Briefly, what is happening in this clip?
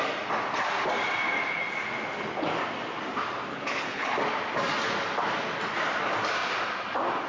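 Ice hockey skate on a rink: skate blades scraping and carving the ice, with frequent sharp clacks and thuds of sticks and pucks, some striking the boards.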